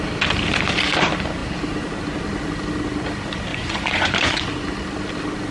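Clear plastic zip bag of spare laces and tags crinkling as a trainer is handled and turned, in two short bursts, about half a second in and again about four seconds in.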